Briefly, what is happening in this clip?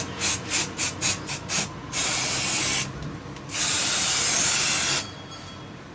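Aerosol can of matte black spray paint hissing, first in many short quick bursts.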